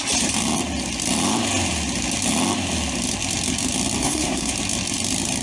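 Turbocharged VW Beetle 2276cc air-cooled flat-four engine running, its turbocharger spinning with the compressor inlet open, giving a loud rushing hiss over the engine note.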